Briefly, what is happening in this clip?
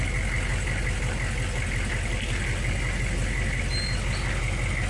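Pickup truck engine running steadily at low revs, slowly growing louder.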